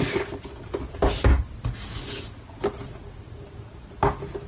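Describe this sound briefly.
Cardboard album boxes being handled: sliding and rubbing against each other and the tabletop, with several light knocks as they are picked up and set down.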